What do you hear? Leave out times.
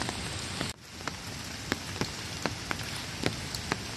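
Rain falling steadily in forest.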